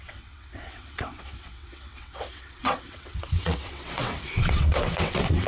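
Handling noise close to the microphone: scattered small clicks and taps, busier and louder from about two and a half seconds in, with a few low thuds.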